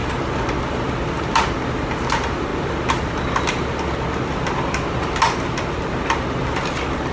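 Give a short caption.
Scattered small clicks and ticks of a screwdriver backing screws out of an RC car chassis, with a quick cluster of clicks late on.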